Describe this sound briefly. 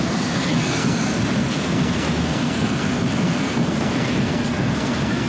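London Underground S Stock train running into an underground platform: a loud, steady rumble of wheels on rail, with brief high wheel squeal.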